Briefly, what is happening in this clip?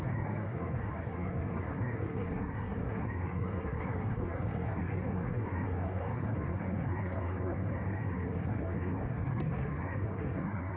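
Steady vehicle rumble with a low hum, like a car running on the road.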